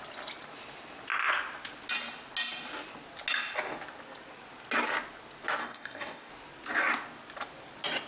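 Metal ladle stirring coconut milk into a thick masala curry in a metal kadai. Short wet scraping swishes alternate with sharp clinks of the ladle against the pan, about five clinks in all.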